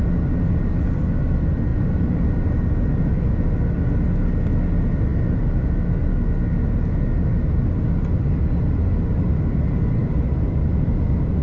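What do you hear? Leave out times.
Steady jet airliner noise: a continuous low rumble with several faint, steady whining tones above it, unchanging in level.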